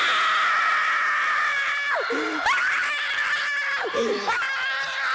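Young men screaming in excitement at a half-court basketball shot: three long, loud yells one after another, each falling off at the end, with some laughter mixed in.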